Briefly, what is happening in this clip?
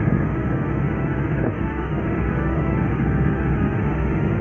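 Engine and road noise of a moving vehicle, heard from inside as it drives along; a steady drone throughout.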